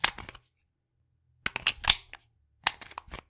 Releasing the magazine of my 9mm Taurus G2c. Recorded indoors using a Blue-Yeti microphone. Cleaned in Audacity.